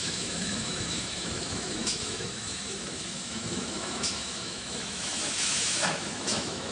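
GWR 57xx pannier tank steam locomotive 3650 moving slowly under steam, with a steady low rumble and sharp beats about every two seconds. A loud burst of steam hiss comes about five and a half seconds in.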